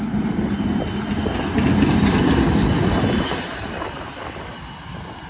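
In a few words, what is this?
streetcar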